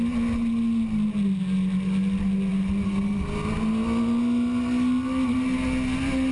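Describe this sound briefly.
Suzuki GSX-R600 inline-four engine running hard at high revs on track.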